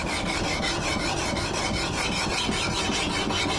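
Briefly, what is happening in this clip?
Worn DMT diamond sharpening plate rubbed back and forth over the steel bevel of a hewing hatchet: a steady scraping of quick strokes, without pause. It is honing the bevel with a plate that is finer than the coarse stones before it.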